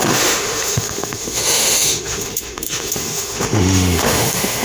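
Plastic blister-packed action figures being handled and flipped through in a cardboard box: scattered clicks, taps and crinkles of hard plastic packaging.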